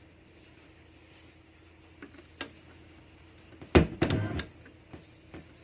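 Sharp mechanical clicks and knocks from working the controls of a tube stereo console: one click about two and a half seconds in, then a quick cluster of louder clicks a second later and a few lighter ticks. A faint steady hum runs underneath.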